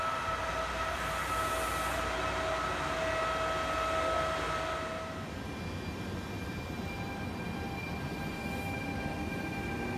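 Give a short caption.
Trenitalia E.464 electric locomotive passing close by at low speed: rumble of wheels on rail under a steady electric whine.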